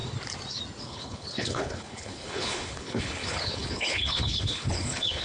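Small birds chirping in the background, clearest in the last two seconds, over faint low rustling and a few light knocks.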